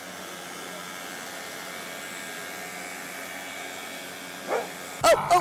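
Steady background hiss, then about five seconds in a dog barks loudly several times in quick succession.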